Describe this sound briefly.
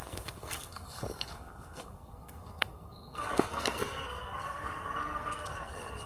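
Electric motor and geared drivetrain of a 1/10-scale Element RC rock crawler whining, the pitch rising and falling with the throttle as it crawls over rock.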